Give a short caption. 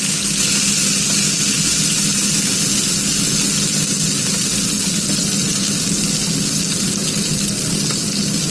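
Marinated quail deep-frying in a pot of hot oil.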